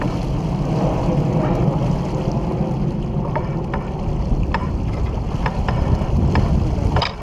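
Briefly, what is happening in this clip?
Wind buffeting the microphone and water rushing along the hull of a sailboat under way, a steady loud rush.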